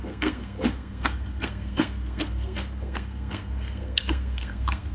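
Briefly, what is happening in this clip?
Close-miked biting and chewing of crunchy translucent candy, a long run of sharp, irregular crunches.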